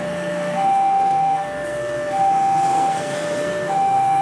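Railway level-crossing warning alarm sounding a steady two-tone alternation, a higher tone and a lower tone each held just under a second, warning that a train is approaching and the crossing is closing.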